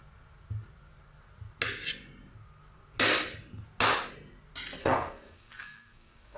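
Knife cutting through paneer and knocking on the surface underneath: about five separate strokes, roughly a second apart, over a low steady hum.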